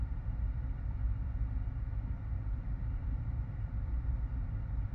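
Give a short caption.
Steady low rumble of a car heard from inside its cabin, with the engine running in slow traffic.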